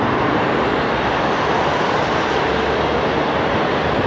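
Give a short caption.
Road traffic on the road bridge overhead and the nearby highway: a continuous rumble of passing vehicles.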